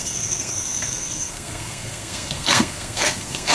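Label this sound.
coconut grater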